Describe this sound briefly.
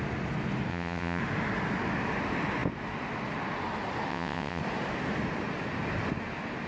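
Steady road noise heard from inside a moving vehicle at speed: tyres and engine running, with gentle swells in level.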